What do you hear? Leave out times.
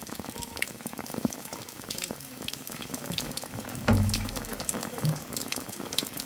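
Rain pattering and dripping steadily.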